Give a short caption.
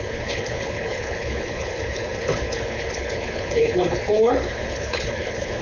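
KitchenAid tilt-head stand mixer running steadily with its flat beater, beating eggs into creamed butter-and-sugar pound-cake batter in its stainless steel bowl.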